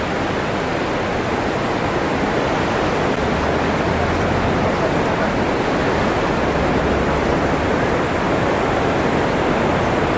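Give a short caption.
Ocean surf breaking and washing up a flat sandy beach, a steady rushing noise.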